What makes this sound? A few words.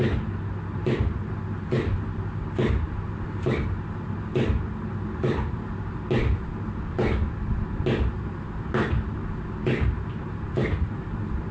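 jump rope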